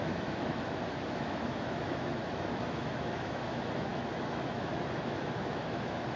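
Cabin noise inside a Solaris Urbino 18 articulated city bus under way: a steady mix of engine and road noise with no separate events.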